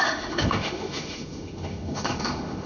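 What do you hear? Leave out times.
A hand mixing ground chana dal batter with chopped onions and herbs in a plastic bowl: faint squishing, broken by a few sharp knocks and clicks.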